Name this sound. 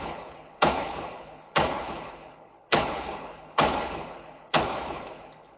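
handgun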